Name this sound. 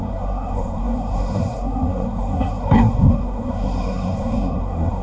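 room tone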